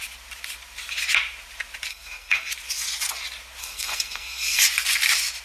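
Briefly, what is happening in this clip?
A TWSBI ECO fountain pen with an extra-fine nib scratching across paper in short strokes.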